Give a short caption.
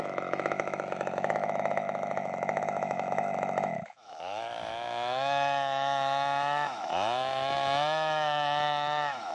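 Maestro mini chainsaw's small two-stroke petrol engine cutting lengthwise through a sengon log.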